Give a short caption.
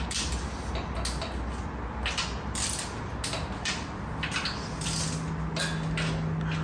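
Torque wrench ratcheting in irregular runs of clicks as the new stock torque-to-yield cylinder head bolts on a GM LY5 5.3 L V8 are run down to the first torque step of 22 foot-pounds.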